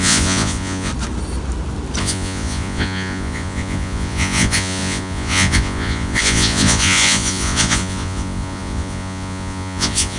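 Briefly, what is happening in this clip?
Craft knife cutting stiff card along a steel ruler on a cutting mat: scattered clicks and taps of blade and ruler, with a few longer scraping cut strokes.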